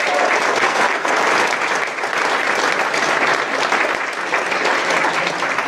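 Audience applauding steadily: many hands clapping together.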